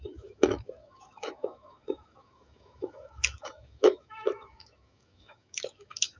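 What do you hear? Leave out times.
Close-miked chewing of a handful of rice and curry.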